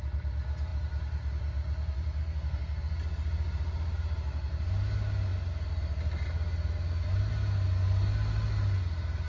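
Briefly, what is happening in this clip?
Lifted Jeep Wrangler TJ engine running at low revs as it crawls over rocks and ruts, the pitch wandering up and down as the throttle is worked.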